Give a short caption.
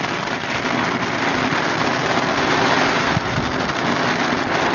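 Nico Silberblüten hand-held silver sparkler burning with a steady fizzing hiss and a dense fine crackle.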